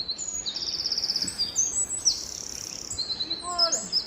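Woodland birds singing: a string of high chirps and whistles with a quick trill about a second in, and a few lower falling notes near the end.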